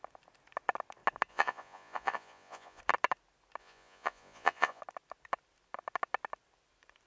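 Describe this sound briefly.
Rapid, irregular clicking and tapping on a sealed waterproof action-camera housing, coming in dense clusters with short lulls; the case muffles nearly all outside sound.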